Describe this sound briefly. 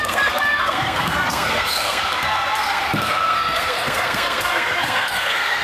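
Live basketball game sound: a ball bouncing on a hardwood gym floor, with players and spectators calling out and talking throughout.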